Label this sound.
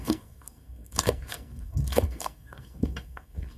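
knife cutting vegetable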